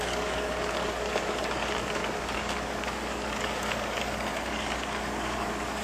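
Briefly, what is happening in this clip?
Diesel engine of an Ajax self-loading concrete mixer running steadily, a loud, even drone with a constant low hum.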